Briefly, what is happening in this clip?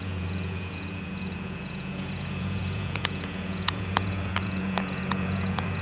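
Crickets chirping in an even, rapid pulse over other insects, with a steady, wavering low hum underneath. A few sharp clicks are scattered through.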